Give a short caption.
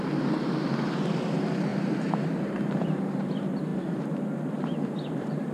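Wind rushing over the microphone, with a steady low rumble from moving along the pavement.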